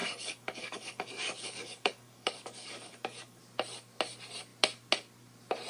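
Chalk writing on a chalkboard: a quick run of scratchy strokes with a sharp tap every so often.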